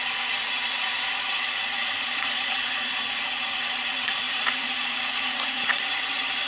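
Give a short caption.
Machine spindle running while a 1/8-inch reamer cuts into brass bearing blocks.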